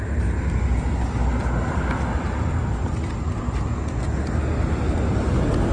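A car on the road: a steady rumble of engine and tyres that grows a little louder near the end.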